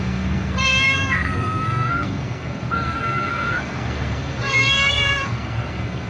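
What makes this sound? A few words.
cat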